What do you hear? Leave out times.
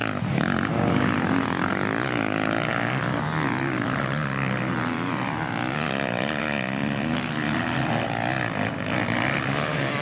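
Motocross dirt bike engines revving hard on the track, their pitch rising and falling through throttle and gear changes, several bikes overlapping.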